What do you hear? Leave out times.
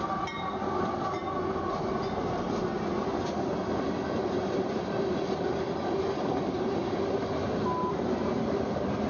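CSX mixed-freight (manifest) train passing at speed.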